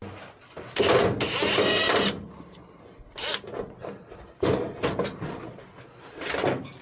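Ryobi cordless drill-driver whirring in short bursts as it backs out the screws holding a dryer's metal backing plate, with sharp knocks of the tool and panel between bursts. The sound starts about half a second in, and the first two bursts are the loudest.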